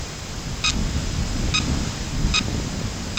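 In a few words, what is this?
beep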